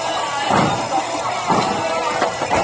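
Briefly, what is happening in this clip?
Bowling alley din.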